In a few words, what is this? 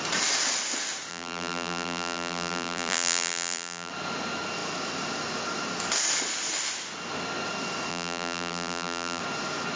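MIG welder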